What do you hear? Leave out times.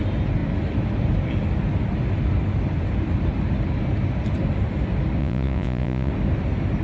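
Steady cabin noise inside an Airbus A320 on final approach: an even, low rush of airflow and jet engine noise that holds constant throughout.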